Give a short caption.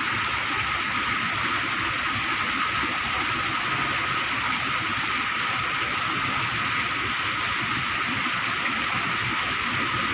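Water gushing steadily out of a concrete culvert: a continuous, even rushing with no change.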